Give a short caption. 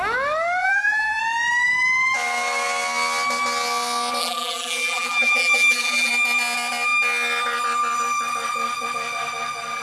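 Rosenbauer Commander tiller ladder truck responding with its siren winding up from low to a high held wail.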